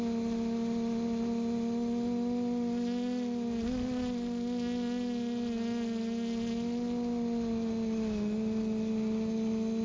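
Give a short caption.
Quadcopter's electric motors and propellers running with a steady multi-toned hum, picked up by the camera mounted on the craft; the pitch wavers and sags slightly as it flies.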